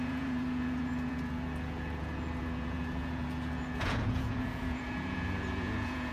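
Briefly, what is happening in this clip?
Peterbilt 348 roll-off hoist truck's diesel engine running steadily with its PTO-driven hydraulics engaged, a constant hum with a thin whine on top.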